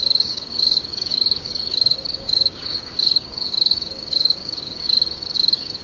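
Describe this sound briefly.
Crickets chirping.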